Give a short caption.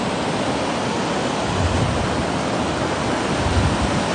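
A steady rushing noise, with a few low gusts now and then.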